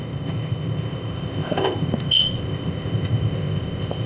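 Mango slices frying quietly in oil in a pan, under a steady high-pitched whine and a low hum. A little past halfway comes a soft rustle, then a single sharp, ringing clink.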